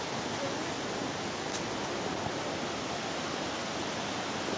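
Steady rush of water tumbling over rocks, an even, unbroken noise.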